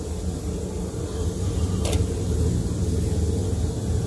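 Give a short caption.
Steady low rumble of a gas burner flame under a pot of water coming to the boil.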